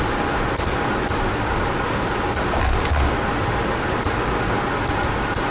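Scattered sharp clicks of a computer mouse, about seven in all, with a soft low thump about two and a half seconds in, over a faint steady hum.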